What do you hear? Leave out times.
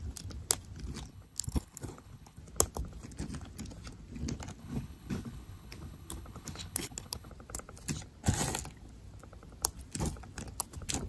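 Hands crushing and crumbling a pile of dry, brittle soap flakes, giving crisp crackling and crunching.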